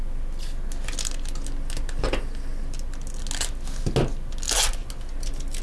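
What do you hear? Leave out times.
Foil wrapper of a 2024 Bowman Chrome baseball card pack being torn open and crinkled. It makes a string of irregular crackles.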